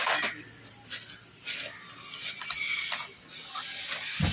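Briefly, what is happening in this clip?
Scattered clinks and knocks of a canvas work belt's metal buckle and rope being handled as a belt is fastened round the waist, with birds calling in the background.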